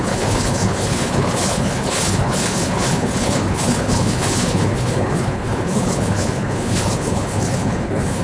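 Steady low hum of room noise with faint, irregular soft rustling and rubbing sounds.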